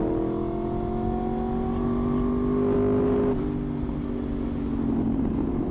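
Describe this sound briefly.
Yamaha R1 inline-four engine under way: a brief rise and fall in revs.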